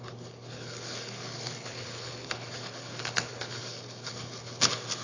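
Masking tape being peeled off its roll: a soft crackling tear with a few sharp ticks. The roll has been warmed in a microwave, so the tape comes away in one long, even strip.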